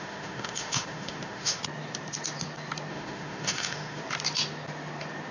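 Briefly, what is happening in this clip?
Plastic LEGO bricks being pressed and snapped together by hand.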